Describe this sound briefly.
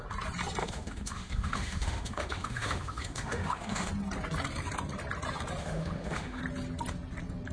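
Water sloshing and splashing in a sink basin as hands scoop and rub water over a baby monkey, a steady run of small splashes and drips.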